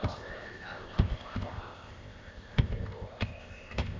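Several dull thumps and knocks on gym mats, with voices in the background; the sharpest come about a second in and near three seconds.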